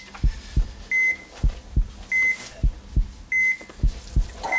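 Heart-monitor beep with a heartbeat's double thump, repeating steadily about once every 1.2 seconds: a short high beep, then two low thumps, signalling a steady pulse.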